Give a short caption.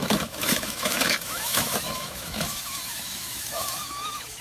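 Scale RC rock crawler clattering and scraping over granite boulders.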